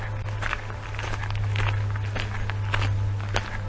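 Footsteps of a person walking along an outdoor park path, about two steps a second, each a short crunch. A steady low hum runs underneath.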